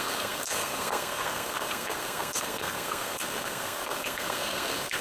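A person chewing crisp sliced cucumber salad: faint, irregular, sharp mouth clicks and crunches, about eight scattered through a few seconds.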